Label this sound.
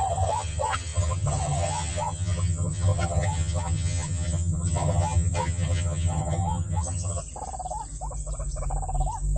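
waterhen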